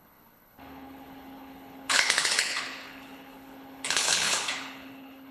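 A workshop power tool gives three short bursts of rapid, crackling rattle, each lasting under a second, over a steady electrical hum that starts about half a second in.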